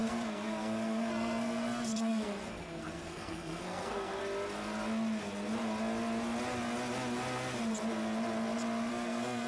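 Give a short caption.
Small car's engine heard from inside the cabin, driven hard at high revs. The engine note holds high, dips several times and climbs again, as with gear changes or lifting off, and there are a few sharp clicks.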